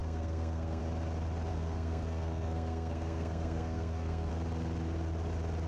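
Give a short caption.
Single-engine piston airplane's engine and propeller running at steady power in flight, heard from the cabin as a loud, even drone with a strong low hum.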